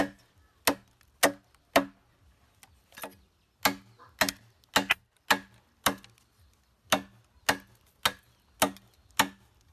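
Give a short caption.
Machete hacking at the cut end of a green bamboo culm, trimming it.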